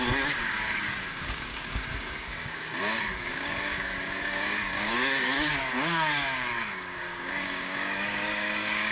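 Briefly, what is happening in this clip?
KTM 65SX 65cc two-stroke single-cylinder dirt bike engine being ridden, its pitch rising and falling repeatedly as the throttle is opened and closed and gears change.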